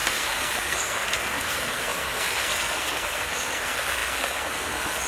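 Steady outdoor background hiss, with a couple of faint clicks and a short high chirp every second or two.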